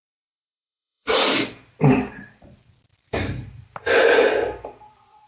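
A man breathing out heavily, four loud exhales and sighs in the space of about four seconds, the first the loudest, as he catches his breath between workout sets.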